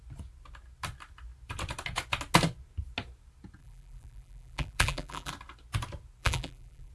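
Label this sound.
keyboard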